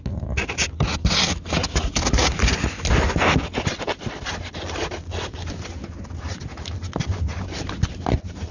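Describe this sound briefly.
Handling noise as a phone is worked down into a cramped engine bay: irregular scraping, rubbing and clicks against plastic wiring looms and hoses.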